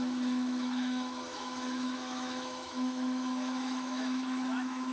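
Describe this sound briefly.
Electric mixer grinder regrinding green chillies that were not yet ground fine, with some seeds still whole. The motor starts with a rougher, noisier sound.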